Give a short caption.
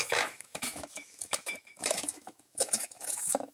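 Plastic and cardboard toy packaging being handled: irregular crinkles, rustles and light clicks, starting after a brief quiet moment.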